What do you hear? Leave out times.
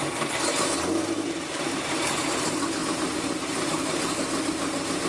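Supercharged 355 small-block V8 with a 6-71 blower, cranked on the starter in quick bursts.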